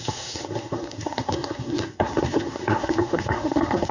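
A wet, sticky pink mass being squished and worked, giving soft irregular squelching clicks that grow busier about halfway through.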